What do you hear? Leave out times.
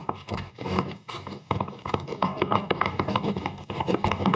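Wooden ice-cream stick stirring thick, clumping slime in a glass bowl: fast, irregular scraping and tapping against the glass.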